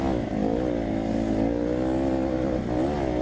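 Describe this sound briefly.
Honda CRF150R dirt bike's single-cylinder four-stroke engine, heard from on board while riding a trail. Its pitch rises and falls constantly with the throttle and gear changes.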